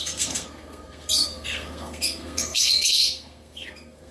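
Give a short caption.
A group of lovebirds chattering.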